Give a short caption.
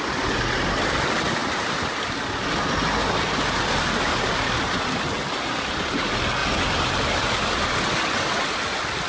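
Isuzu D-Max AT35 pickup wading slowly through a muddy pool: water sloshing and splashing around its tyres in a steady rush.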